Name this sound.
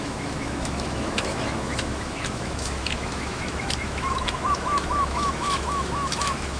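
bird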